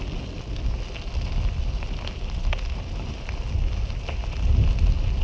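Bicycle tyres rolling over a gravel trail, a steady crackle with scattered small ticks of stones, over a low rumble of wind on the microphone.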